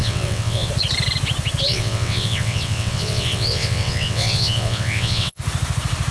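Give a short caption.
Small birds chirping and twittering in quick, scattered calls over a steady low drone.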